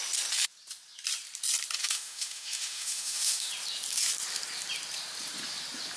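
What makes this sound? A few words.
leaf rustling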